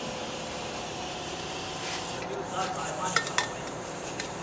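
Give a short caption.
Handling noises as a red-canister spray gun for parts cleaning is put together.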